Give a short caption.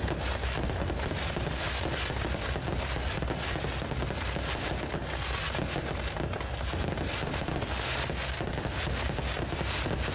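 Fireworks display: a dense, unbroken barrage of launches and aerial shell bursts, bang after bang with no pause.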